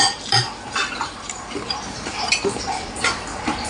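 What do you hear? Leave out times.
Metal spoon and fork clinking and scraping against a ceramic soup bowl while eating bakso. There are a handful of sharp clinks.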